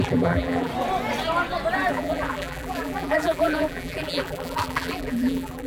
Tambon Ban Kat, Amphoe Mae Sariang, Chang Wat Mae Hong Son, Thailand - Markt Mae Sariang
Visiting the Thursday Market in Mae Sariang, me and my 2 sons (10 and 14), with vendors from the mountain minorities who speak their own languages. Around half into the recording my son is asking me to fake taking a selfie in order to get a photo of this ›cruel‹ woman who was selling turtles, supposedly for eating. My son hated this and became a vegetarian after having seen those poor animals. At around 2/3 into the recording 4 or 5 policemen asked us to have a selfie taken together with them; they were very friendly and kind.
23 August